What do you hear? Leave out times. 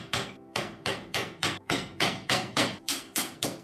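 Hammer blows driving a chisel-type tool into the old wood left in a rusty kitchen knife's handle tang to clear it out.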